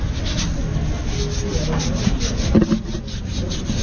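Cloth rag scrubbing the sole edge of a white sneaker in quick repeated strokes during a cleaning, with one louder knock about three seconds in.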